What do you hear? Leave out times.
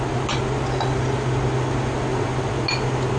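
Kitchen utensils clinking against dishes: six scattered clinks.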